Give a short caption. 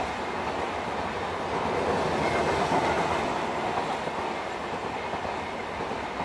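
Indian Railways express train passing at speed.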